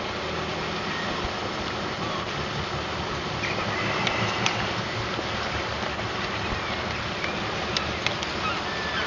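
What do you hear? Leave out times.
Steady outdoor background noise.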